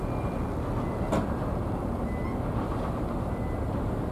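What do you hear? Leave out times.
Steady low rumble of outdoor background noise.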